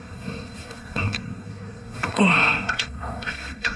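Scattered metallic clicks and clinks of a socket wrench on the oil pan drain plug of a Suzuki Every, with a brief falling sound about halfway through.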